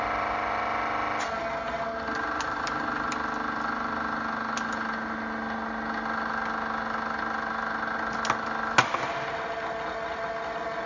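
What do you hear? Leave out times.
Hydraulic press's pump motor humming steadily while a plastic water bottle is crushed under the ram, with scattered sharp crackles and snaps from the plastic.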